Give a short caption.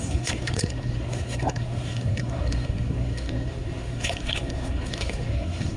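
Fishing rod and reel being cast and worked.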